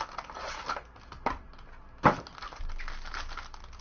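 The foil-wrapped pack from a 2016 Topps Tier One baseball box being handled as the box is opened, its wrapper crinkling and rustling. There are a few sharp clicks and knocks, the loudest about two seconds in.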